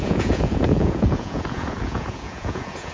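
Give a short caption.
Coaches of the Patna–Ranchi Jan Shatabdi Express running along the track, heard from an open doorway: a steady rumble and clatter of steel wheels on the rails, with wind buffeting the microphone.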